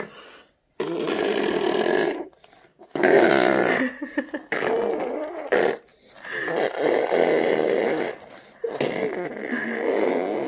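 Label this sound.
toddler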